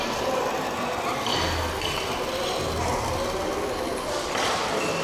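Indistinct crowd chatter echoing in a large exhibition hall, with a sharp click about four and a half seconds in.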